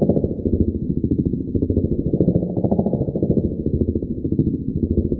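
A machine running with a fast, even, low chugging pulse, steady throughout.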